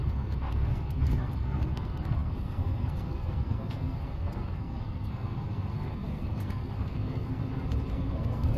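Steady low engine rumble, with a faint rising whine starting near the end.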